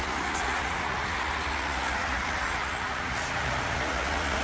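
Steady hiss and low rumble of traffic on a nearby highway, even in level throughout.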